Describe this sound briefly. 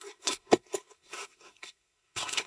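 Clear plastic packaging insert being handled and moved on a table.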